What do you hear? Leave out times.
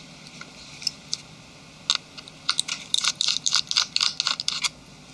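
Small Phillips screwdriver unscrewing the tiny silver screws that hold a Nexus 5's midframe.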